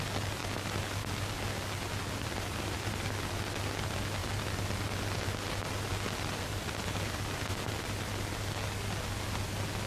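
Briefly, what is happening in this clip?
Steady hiss with a constant low hum and a few faint clicks: the surface noise of an old film soundtrack, with no other sound on it.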